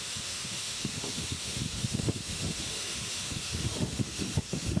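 Steady hiss of escaping steam from a standing LMS Ivatt Class 2MT steam locomotive, over an uneven low rumble.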